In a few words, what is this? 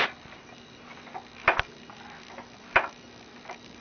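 rocking toy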